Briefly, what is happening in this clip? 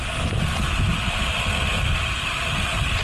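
Wind buffeting the microphone while riding a road bike.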